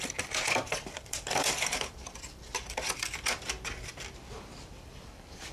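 Medical supplies being handled by gloved hands: a quick run of sharp clicks and rustles for about two and a half seconds, then two more clicks, then a quiet room.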